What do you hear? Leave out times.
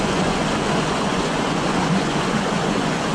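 Creek water rushing steadily over rocks in a small cascade.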